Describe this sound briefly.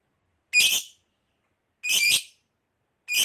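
Lovebird calling.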